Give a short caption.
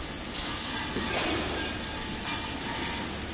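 Submerged arc welding machine running a circumferential seam on a rotating LPG cylinder body: a loud, steady mechanical noise with a low hum underneath that swells and eases a few times.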